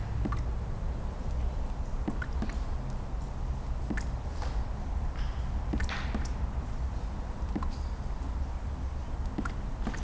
This abandoned factory is full of broken glass which pops when you walk on it, and cracks in the ceiling through which rain leaks in noisy droplets. This is the sound of pops and drops. Recorded with EDIROL R-09.